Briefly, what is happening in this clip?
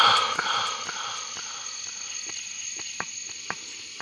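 A steady high-pitched chorus of night insects such as crickets.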